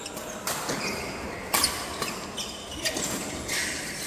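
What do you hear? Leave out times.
Sharp ball or racket hits of play in a doubles match.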